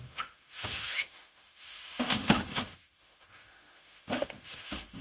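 Steel tool box drawers being shut and pulled open: a series of knocks and rattles of tools, the loudest clatter a little past two seconds in.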